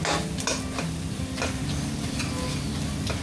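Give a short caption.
Stainless steel ladle stirring and scraping thick spice masala around a stainless steel kadai, with a faint sizzle of frying oil.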